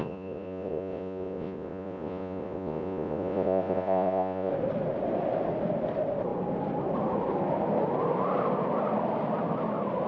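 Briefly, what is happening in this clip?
Snowstorm wind blowing in gusts, with a wavering, rising-and-falling howl.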